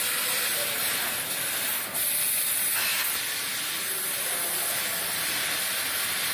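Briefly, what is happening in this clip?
Laser cutting machine cutting sheet metal, a steady loud hiss of gas jetting from the cutting head.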